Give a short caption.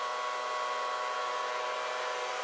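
Handheld petrol leaf blower running flat out, forcing air into the intake of a homemade jet engine to spin it up for starting.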